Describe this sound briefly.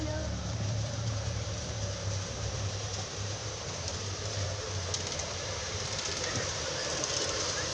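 G-scale model diesel locomotive running on garden track toward the microphone: a steady rolling, whirring noise that slowly grows louder as it approaches, over a low steady hum.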